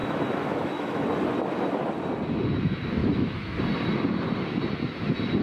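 Jet airliner's engines at high thrust, a steady noisy rush, with a deeper, uneven rumble that grows about two and a half seconds in.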